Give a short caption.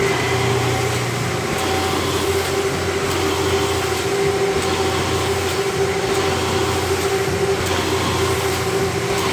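Harris Macey Omnibinder 9-pocket paper collator running: a steady motor hum with a held tone, under a rhythmic mechanical clatter of its feeders and transport.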